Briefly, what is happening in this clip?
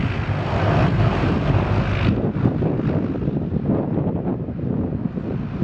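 The Antonov An-225 Mriya's six turbofan engines running as the aircraft taxis.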